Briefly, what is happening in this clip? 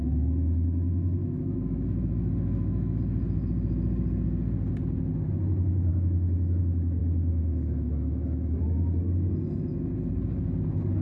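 Bus engine and drivetrain running as the bus drives along.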